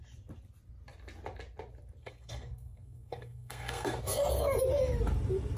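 A young child laughing and giggling about four seconds in, the loudest sound here. Before it, faint scattered taps and clicks.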